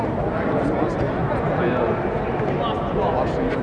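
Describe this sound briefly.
Indistinct voices of players talking and calling out across an open football field, with a few sharp knocks.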